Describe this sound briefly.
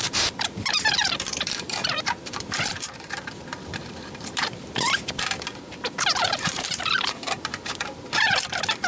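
Aluminium battery box and firewall parts being handled, with scattered clicks, rattles and a few squeaks.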